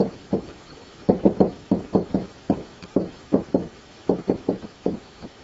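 Stylus pen knocking against a writing surface while writing by hand: a quick, uneven run of light taps, about three or four a second.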